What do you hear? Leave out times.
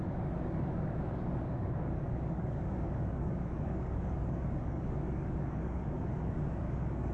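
Steady cabin noise of a Boeing 737-8 MAX in cruise, an even rush of airflow and engine noise heard from an economy seat.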